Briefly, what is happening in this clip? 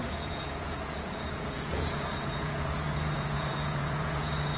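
Nova Bus LFS city bus heard from inside the cabin while it runs: a steady engine and drivetrain drone with a few held tones over road noise.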